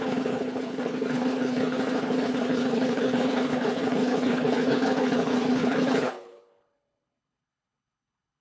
ultra-long-90second-drumroll ceremony
90 second version of a drum roll for request. Extended.
Sound ID is: 569906